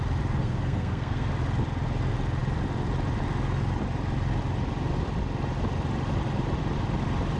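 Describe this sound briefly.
Royal Enfield Classic's single-cylinder engine and exhaust running steadily at cruising speed, heard from the handlebars along with road and wind noise.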